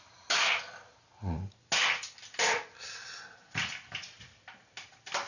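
Plastic toy engine being crushed under a sandal on a tile floor: a handful of sharp cracks and snaps, roughly a second apart, with a brief low creak about one and a half seconds in as the plastic gives under the weight.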